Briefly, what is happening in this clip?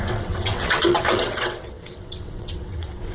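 Dirty bilge water splashing and sloshing in a ship's cargo-hold bilge well as it is cleaned out.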